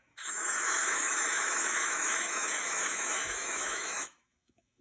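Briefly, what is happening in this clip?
A domestic cat meows briefly amid a few sharp knocks and handling noises.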